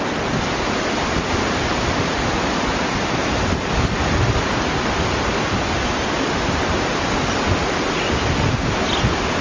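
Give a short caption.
Steady rushing background noise.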